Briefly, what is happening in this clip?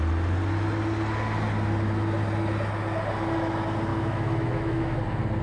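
Diesel engine of a Deutz Agrostar 6.31 tractor running steadily under load, loud and close as it pulls a four-furrow plough past.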